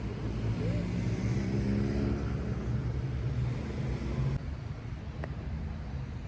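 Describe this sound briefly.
City street traffic.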